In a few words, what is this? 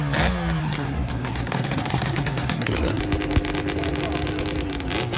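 motorcycle engine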